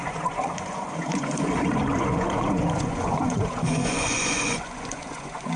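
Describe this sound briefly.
Scuba diver breathing through a regulator underwater: a short hiss on each inhale.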